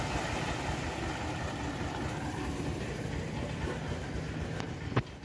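Engine of a homemade bandsaw sawmill running steadily, getting quieter near the end. A single sharp click comes about five seconds in.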